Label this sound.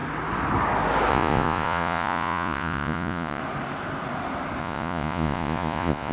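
bus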